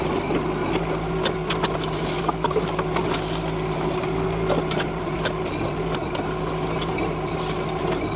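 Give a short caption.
Mini excavator engine running steadily while the machine works. Scattered irregular knocks and clatter come as the bucket moves through boards and corrugated metal debris.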